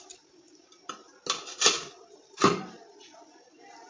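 Aluminium cookware clinking and knocking as a lid is handled and set onto a pan: four short metallic knocks over about two seconds, the last the loudest.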